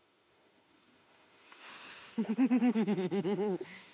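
A burning handheld firework hissing, the hiss swelling a little before halfway, then a person's loud wavering, warbling cry for about a second and a half.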